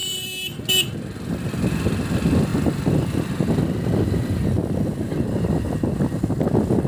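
A two-wheeler's horn sounds one steady blast of about a second and a half, then a brief second toot. After that there is a loud rush of wind buffeting the microphone over the motorcycle's running and road noise as it rides along.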